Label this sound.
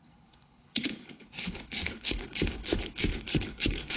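ratchet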